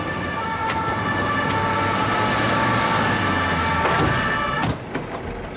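Police vehicle siren sounding steadily, cutting off about five seconds in, followed by a couple of sharp knocks.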